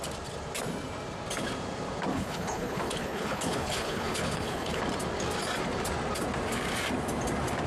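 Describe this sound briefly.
Freight train passing close by: the lead diesel locomotives' engines rumble past.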